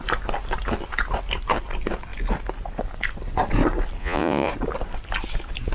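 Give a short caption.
Close-miked eating of spicy beef knee bone with tendon and cartilage: biting, wet chewing and mouth smacking in a quick, dense run of clicks and squelches, sped up to double speed.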